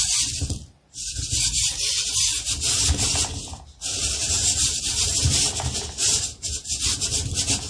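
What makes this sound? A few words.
servo motor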